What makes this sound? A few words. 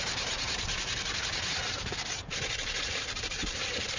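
wipe on leather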